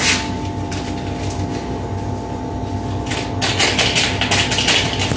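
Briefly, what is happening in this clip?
Small packets of baking powder crinkling and crackling as they are torn open and shaken out over a bowl of flour. A few scattered crackles come first.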